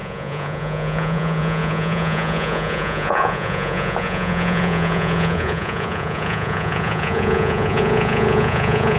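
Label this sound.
car engine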